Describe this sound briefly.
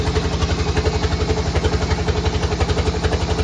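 Large belt-driven sawmill band saw running steadily as a thick timber slab is fed through the blade. Its drive makes an even, engine-like hum with a fast, regular pulse.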